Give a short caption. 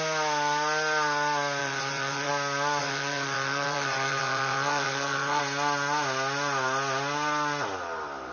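Chainsaw running at high revs, cutting into a tree.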